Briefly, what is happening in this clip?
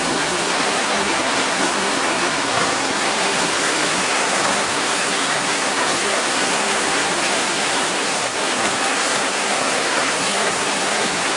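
Fast river rushing over rapids.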